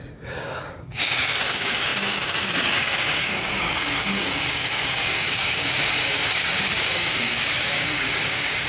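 A long, steady exhale blown through the mouthpiece of a JASTEK EK-90 breathalyzer to give a breath alcohol sample. It starts about a second in and holds for about eight seconds as an even hiss.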